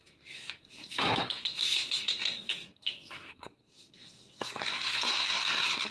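Objects being handled: a quick run of clicks and rattles about a second in, then a few stray clicks, and a steady rustle over the last couple of seconds.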